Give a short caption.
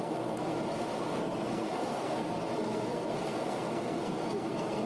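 Steady cabin noise of a jet airliner in flight, heard from a window seat.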